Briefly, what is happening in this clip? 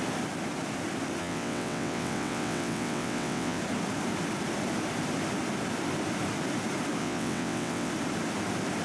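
Debris flow of mud and rock surging down a channel, a steady rushing noise without let-up.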